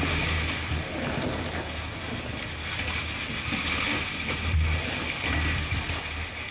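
Tunnel boring machine breaking through the weak concrete wall of the extraction shaft: a steady low rumble of the cutter head grinding, with loose concrete falling and thudding down three times, once just after the start and twice about four and a half seconds in.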